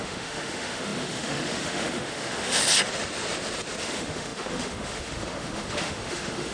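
Hurricane eyewall wind, estimated at about 130 mph, blowing hard through a corridor and buffeting the microphone as a steady, dense rush. A brief louder hiss cuts in about two and a half seconds in.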